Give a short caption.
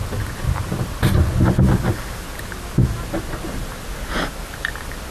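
Gloved hands working at the wheel under a velomobile's shell: a few dull knocks.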